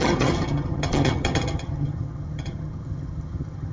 Tempelhofer Feld, Berlin - fence, metal plate rattling
a metal plate attached to the fence rattles in the wind, microphones very close.
(SD702, DPA4060)
Berlin, Germany, December 2012